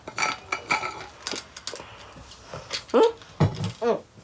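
Small clicks and clinks of a metal water bottle and its cap being handled and closed, followed about three seconds in by a few short closed-mouth hums from someone holding water in their mouth.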